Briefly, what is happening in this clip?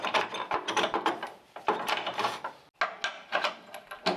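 Ratchet wrench clicking in several quick runs while bolts on a manual tubing bender are worked, with metal clatter from the bender.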